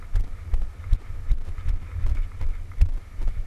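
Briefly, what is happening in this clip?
Horse walking on soft sand: dull, irregular low thumps of its steps and the rider's motion carried into a helmet-mounted camera, with a few sharper clicks.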